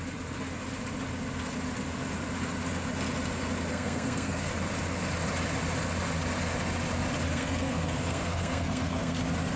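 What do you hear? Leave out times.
Yanmar AW70V rice combine harvester running steadily while cutting rice, its diesel engine and threshing machinery making a low pulsing drone.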